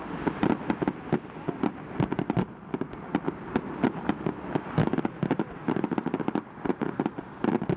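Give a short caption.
Fireworks display.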